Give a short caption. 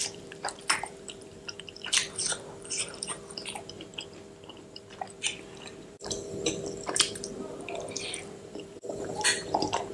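Close-miked chewing of creamy macaroni and cheese: soft, wet mouth smacks and clicks at an irregular pace, with a faint steady hum underneath.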